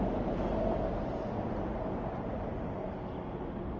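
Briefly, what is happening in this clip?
Highway traffic going by.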